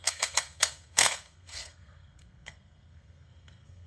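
Makita cordless brushless impact wrench fired in short trigger blips on a bolt: about six quick, sharp bursts of hammering in the first two seconds, then it stops with only a few faint ticks.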